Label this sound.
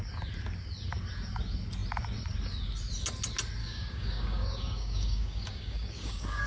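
crow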